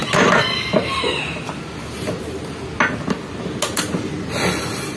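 Sharp metallic clicks and knocks as a tight cap is worked loose and lifted off a truck gearshift servo (power shifter) body, a cluster about half a second in and a few single ones later.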